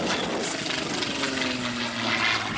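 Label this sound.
aircraft engine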